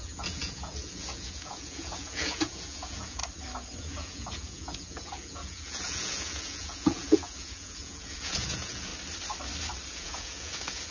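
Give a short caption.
Meat sizzling in a wire grill basket over glowing wood embers.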